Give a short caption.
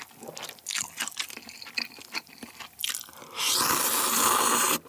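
Close-miked chewing of kimbap.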